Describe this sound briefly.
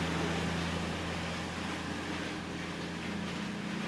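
Komatsu HD465 rigid dump truck's diesel engine running while its raised bed tips limestone into a crusher hopper.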